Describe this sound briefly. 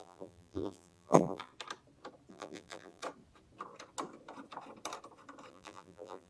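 Socket ratchet clicking as bolts are tightened through steel angle brackets into the threaded inserts in the ends of a conduit pipe, with a few louder knocks of the metal parts against the wooden base.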